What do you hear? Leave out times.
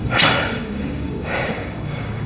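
A man breathing hard, catching his breath after intense exercise.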